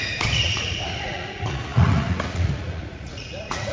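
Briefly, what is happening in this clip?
Badminton being played: sharp racket hits on the shuttlecock, shoes squeaking on the court mat, and thudding footfalls from players moving about the court.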